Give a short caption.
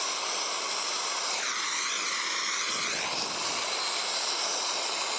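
Gas torch flame hissing steadily while it heats a copper pipe and its ground clamp for soldering.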